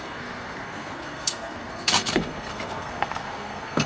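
Several sharp clicks and knocks from handwork on a truck cab's sheet-metal body: one about one and a half seconds in, a quick cluster of three or four around two seconds, and another near the end, over a steady background noise.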